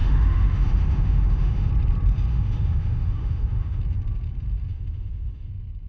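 A low, steady rumble that fades out gradually over the last couple of seconds.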